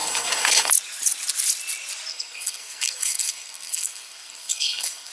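Scattered light clicks and rustles of a hand tool and gloved hand working under a scooter's engine during an oil change, with one sharp metallic click about three seconds in.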